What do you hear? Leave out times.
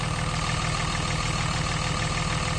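Dodge Ram 2500's 5.9 L Cummins turbo-diesel inline-six idling steadily.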